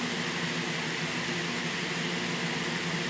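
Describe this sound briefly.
Steady machine hum with several held tones that does not change.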